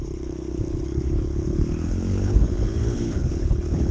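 Honda CRF100F dirt bike's single-cylinder four-stroke engine running under throttle, its note rising and falling about halfway through as the rider works the throttle.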